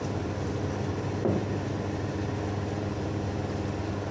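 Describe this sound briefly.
Steady, even mechanical hum like a running fan or room appliance.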